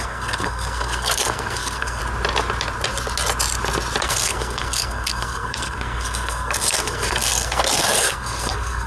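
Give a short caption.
Old book-page paper rustling and being torn by hand into strips: a run of short, crisp rustles and rips.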